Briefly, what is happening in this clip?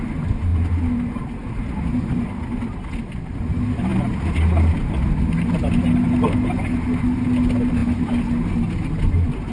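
Double-decker bus and surrounding car traffic moving slowly, heard from the bus's upper deck: an uneven low rumble of engines and tyres that rises and falls in loudness.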